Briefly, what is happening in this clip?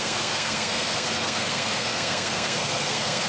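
Nitromethane-burning 500-cubic-inch supercharged Hemi engine of a Top Fuel dragster running a warm-up, so loud that it fills everything as a harsh, steady noise.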